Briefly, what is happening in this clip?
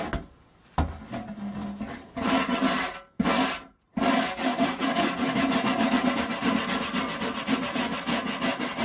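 A hand file scraping the rust and crust off the steel side of an old ammunition box, in quick repeated back-and-forth strokes that stop and restart several times.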